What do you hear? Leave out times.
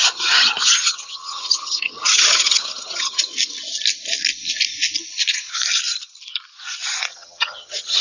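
Close-up eating sounds: biting meat off a braised bone and chewing, with irregular crunchy, wet strokes.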